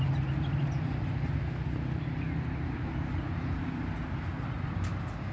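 A steady low motor rumble, unbroken throughout.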